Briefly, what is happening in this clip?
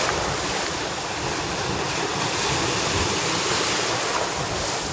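Small surf washing and breaking in shallow water, with heavy wind buffeting the microphone.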